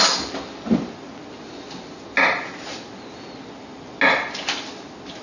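A kitchen knife cutting through a stick of butter and knocking down onto the board beneath: two sharp knocks about two seconds apart, each ringing briefly, after a short rustle and a light click.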